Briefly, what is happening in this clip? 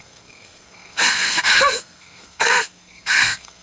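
A woman crying.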